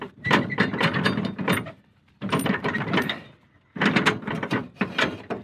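Square steel tubing being worked by hand into a square steel receiver sleeve: rapid metal-on-metal scraping and clattering in three bursts, with short pauses about one and a half and three and a half seconds in.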